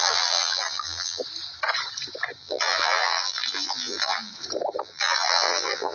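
Shallow pool water splashing and sloshing in a series of bursts, each about a second long, as a long-handled pick is swung down into the water's edge.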